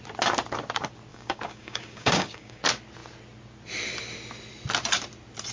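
Rustling of a paper instruction sheet and handling of black plastic dash-kit mounting brackets, with a few sharp plastic clacks, the loudest about two seconds in and again about four and a half seconds in.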